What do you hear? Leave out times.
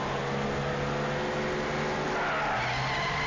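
A car engine running as the car drives in fast.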